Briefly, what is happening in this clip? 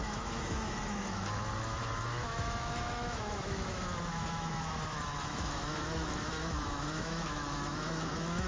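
Rotax Max 125cc two-stroke kart engine heard onboard, its pitch rising and falling over and over as the kart slows for corners and accelerates out again.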